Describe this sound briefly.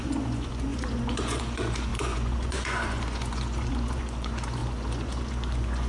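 Tomato-based escabeche sauce simmering with tilapia in a pan, bubbles popping irregularly over a steady low hum.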